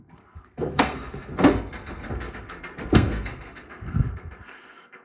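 Loud metal bangs, three about a second apart with ringing and a smaller one after, over a low drone that stops about four and a half seconds in, as the Tesla Model 3 battery pack is separated from the car body. The pack binds: bolts through the cradle that were undone but not removed have caught on their threads.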